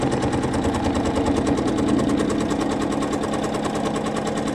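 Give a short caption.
Embroidery machine stitching steadily as it sews the backing fabric onto a quilt block in the hoop.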